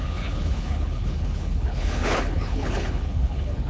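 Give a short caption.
Busy outdoor street-market ambience.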